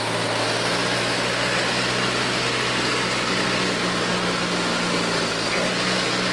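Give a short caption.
Toyota 3.5-ton forklift engine running, its pitch stepping up and down as it drives and works the bale clamp and mast.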